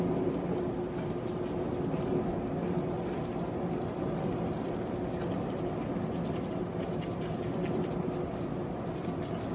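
Hand pepper mill grinding black pepper over a salmon fillet: a rapid rasping crackle about halfway through and on toward the end, over a steady hum that drops away sharply near the end.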